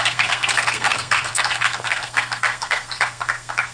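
Audience applause, many hands clapping, thinning out and stopping near the end. A low steady hum runs underneath and cuts off with it.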